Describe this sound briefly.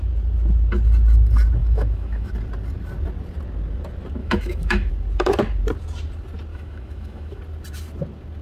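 Scattered light clicks and knocks.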